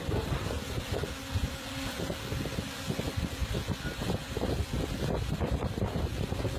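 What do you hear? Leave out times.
Heavy anchor chain running over a ship's anchor windlass.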